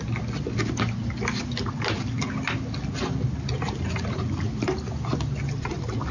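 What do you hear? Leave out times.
An American Bulldog licking and chewing at the neck of a plastic water bottle to drink from it: irregular wet smacks and small clicks of teeth and tongue on the plastic, over a steady low hum.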